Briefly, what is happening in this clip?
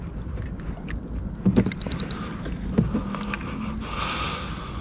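A hooked carp being netted beside a boat: water sloshing and splashing around a landing net, with scattered knocks and clicks from the net and tackle.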